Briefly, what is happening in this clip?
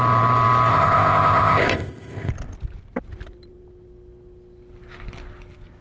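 Metal lathe running with a boring bar cutting the bore of a spinning steel wheel.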